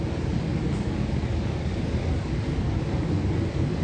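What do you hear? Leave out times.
Steady low rumble of an MTR Kwun Tong line C-Train standing at an underground platform with its doors open.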